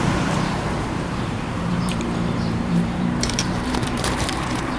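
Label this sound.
vehicle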